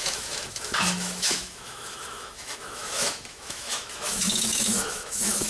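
Spiral metal armour of BX cable scraping and rubbing as the insulated copper wires are pulled out of it by hand, with a few sharp clicks and knocks along the way.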